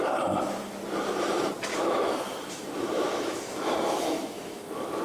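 A man breathing audibly as he walks, a soft breath about once a second, over a faint steady hum.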